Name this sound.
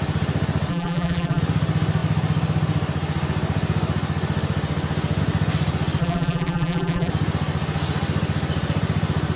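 animal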